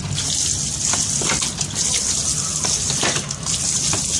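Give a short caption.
Water sprinkling from a shower-head bottle onto loose, freshly sown soil: a steady hiss with many scattered small ticks and pats.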